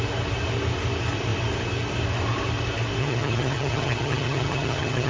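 A steady low hum, with no distinct handling clicks.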